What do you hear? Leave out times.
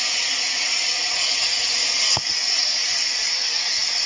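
Steam locomotive 34081, a Bulleid Battle of Britain class Pacific, pulling away with a steady hiss of steam and mechanical clatter.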